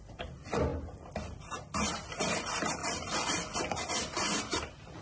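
Hand-cranked rotary drum grater shredding raw potato: a few knocks of handling, then from about two seconds in a continuous rough rasping scrape as the drum turns.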